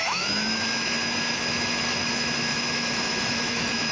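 Power drill with a small twist bit drilling a pilot hole through a screw hole of a metal piano hinge into the wood of the chest. Its motor whine climbs in pitch just after the start as the drill speeds up, then holds steady.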